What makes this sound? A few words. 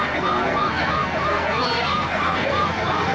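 siren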